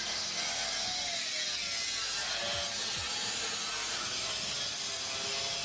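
Handheld power grinder working metal on the car's underbody: a loud, steady rasping hiss, with the motor's pitch wavering down and up as it is pressed on.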